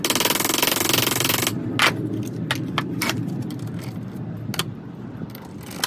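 A burst of harsh, steady noise lasting about a second and a half near the start, then a string of separate sharp clinks and knocks of steel vise parts and tools being handled.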